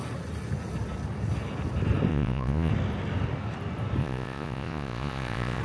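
Steady low rumble aboard a river tour boat under way: the boat's engine drone mixed with wind on the microphone.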